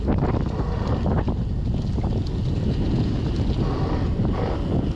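Wind buffeting the microphone of a bike-mounted camera, over the rumble of a drop-bar gravel bike's tyres rolling fast on a leaf-covered dirt trail, with short sharp clicks and rattles as the bike hits bumps.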